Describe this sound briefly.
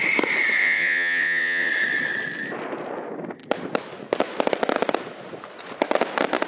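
Daytime colored-smoke fireworks going off in rapid volleys of bangs and crackling, with short lulls between volleys.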